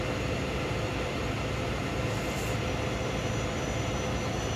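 Heavy diesel trucks idling close by: a steady low rumble, with a faint steady tone that drops out about one and a half seconds in.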